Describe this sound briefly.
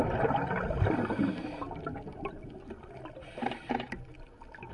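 Scuba divers' open-circuit regulator breathing underwater.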